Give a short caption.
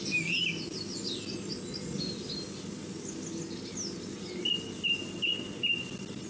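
Garden songbirds calling and singing.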